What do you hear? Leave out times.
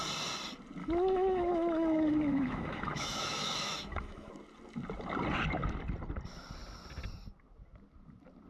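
Scuba diver breathing underwater through a regulator.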